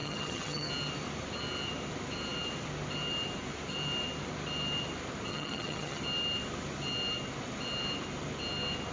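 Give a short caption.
Mitsubishi Grendia forklift engine running steadily.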